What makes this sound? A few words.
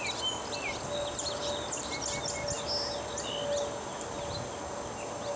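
oriole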